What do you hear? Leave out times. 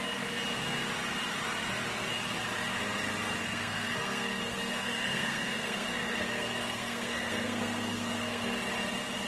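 Handheld leaf blower running steadily, a rush of air with a constant high whine.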